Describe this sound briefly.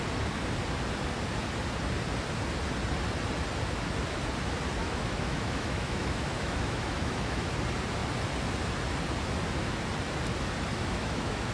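Niagara Falls' Horseshoe Falls plunging into its gorge, a loud, steady, unbroken rush of falling water, heaviest in the deep low end.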